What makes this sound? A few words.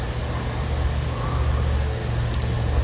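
computer mouse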